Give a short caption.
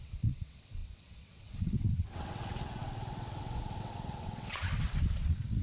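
Outdoor field ambience recorded on a handheld phone: irregular low rumbling and thuds from wind and handling on the microphone.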